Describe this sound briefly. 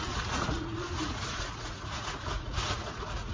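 Aluminium foil crinkling and rustling in repeated crackly bursts as a sheet is spread and pressed down over a baking pan.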